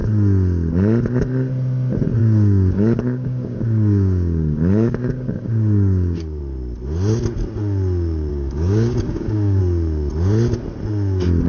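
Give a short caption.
Volkswagen Golf 6R's turbocharged 2.0-litre four-cylinder through a valved sport exhaust, accelerating hard with the engine note climbing and dropping at two quick upshifts.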